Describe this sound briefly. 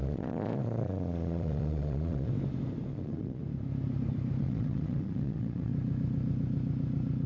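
2011 Subaru WRX STI's turbocharged flat-four.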